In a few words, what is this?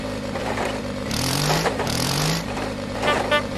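tractor engine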